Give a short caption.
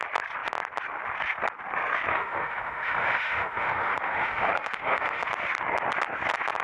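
Rushing wind and road noise on the microphone of a camera riding on a moving bike, broken by frequent crackling clicks.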